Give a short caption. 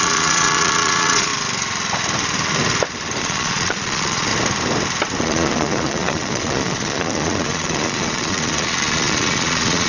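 Pulse jet engine of a control-line speed model running on the ground while held before launch.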